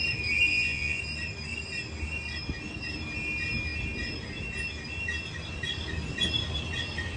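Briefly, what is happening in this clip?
BNSF train rolling past.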